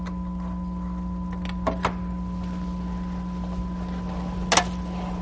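A few short sharp clicks and knocks of tuna cans being handled as their water is drained off: two about one and a half seconds in and two more near the end, over a steady electrical hum.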